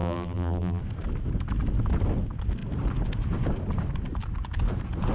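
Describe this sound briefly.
Horses' hooves on a gravel track, a rapid stream of crunching clicks, under a heavy rumble of wind buffeting the helmet camera's microphone.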